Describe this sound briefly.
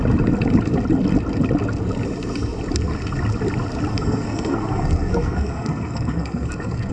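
Muffled underwater sound picked up through a camera's waterproof housing.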